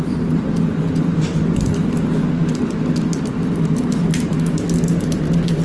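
Rose-ringed parakeet biting and tearing at a plastic toffee wrapper held in its foot: irregular small crinkles and beak clicks, over a steady low hum.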